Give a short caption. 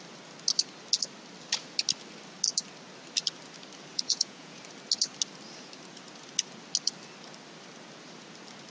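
Computer keyboard keys clicking as text is typed, singly and in quick runs of two or three at uneven intervals, with near silence in between.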